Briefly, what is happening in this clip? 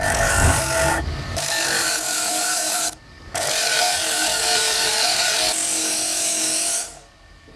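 Bench grinder spinning a small abrasive bob with a steady motor whine as a steel axe head is pressed against it, broken off briefly a few times.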